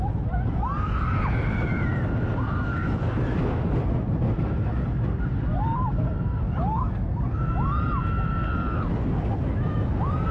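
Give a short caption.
Windstorm-model steel roller coaster train running through its tight curves.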